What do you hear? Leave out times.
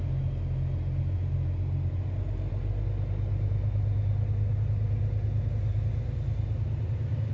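Diesel engine of a Volvo NH 380 truck running steadily as the truck drives, heard from inside the cab as a deep, even rumble.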